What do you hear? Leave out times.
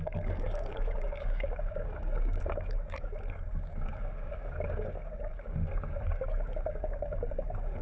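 Water rushing and gurgling over a camera held underwater, heard muffled through its housing, with a steady low rumble underneath.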